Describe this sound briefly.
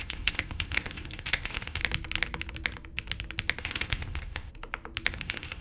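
Fast, continuous typing on a Zoom65 custom mechanical keyboard fitted with lubed Durock POM linear switches and GMK Redacted ABS keycaps, built with the tape mod and plate foam: a dense, even stream of key strikes.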